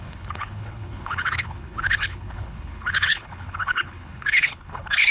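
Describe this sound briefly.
Baby raccoons crying.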